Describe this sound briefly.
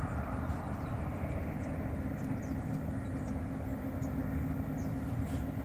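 Steady low rumble of wind on the microphone, with a few faint high chirps.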